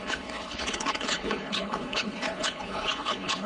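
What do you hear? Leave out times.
Close-up chewing of a mouthful of rice and meat.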